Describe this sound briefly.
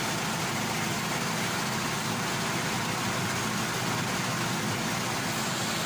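Rice mill machinery running steadily, hulling and milling palay into rice: an even, loud mechanical din.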